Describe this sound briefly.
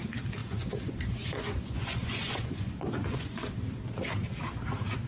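Paper packaging being handled: soft rustles with light taps and clicks as a gift box's ribbon is undone and its lid lifted.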